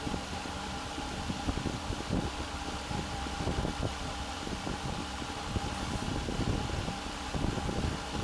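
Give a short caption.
Steady fan hum with a few fixed whining tones, and irregular soft low knocks scattered throughout.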